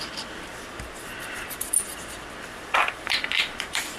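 Light scratching and rustling of paper and foam being handled as glue is applied, then a quick run of sharp clicks and taps near the end.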